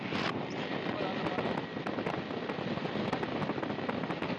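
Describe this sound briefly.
Wind rushing over the microphone together with the running noise of a moving vehicle, a steady loud rumble and hiss.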